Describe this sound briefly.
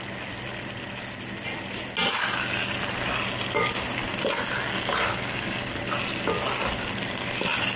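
Wooden spatula stirring and scraping through cooked rice and chopped coriander in a pan.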